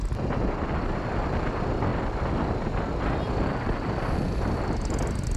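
BMW G310GS single-cylinder motorcycle engine running under way, with steady wind rush on the helmet-mounted microphone.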